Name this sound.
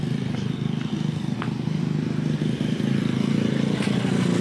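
vehicle engine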